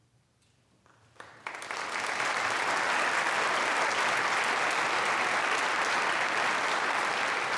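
A held hush of near silence after the final chord, then audience applause breaks out about a second in, swells within a second and carries on steadily.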